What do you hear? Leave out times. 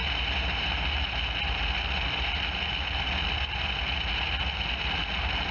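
Loud, steady wind noise on a camera mounted outside a light high-wing airplane in flight, over the steady drone of the plane's engine.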